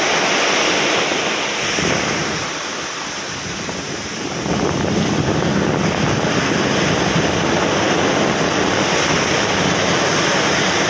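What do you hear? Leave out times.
Surf breaking and washing up a sandy beach, with strong wind buffeting the microphone.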